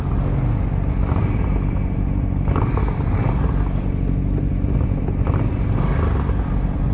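Motorcycle engines idling steadily while stopped, an even low note that holds without revving.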